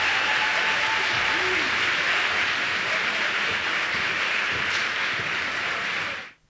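Audience applauding steadily, then cutting off abruptly near the end.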